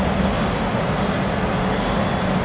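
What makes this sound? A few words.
ambient noise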